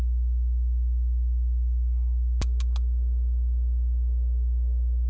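A steady low hum with a few fixed higher tones above it, and three quick sharp clicks close together about halfway through.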